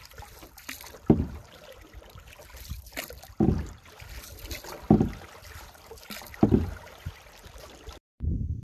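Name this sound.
boat paddle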